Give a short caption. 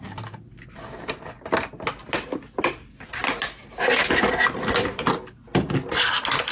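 Toy packaging being handled and opened, a dense run of crinkles, taps and tearing noises.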